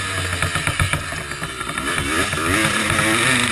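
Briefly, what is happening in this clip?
Honda CR250 two-stroke motocross engine revving up and falling back again and again as the bike is ridden over the course, with wind noise on the helmet-camera microphone.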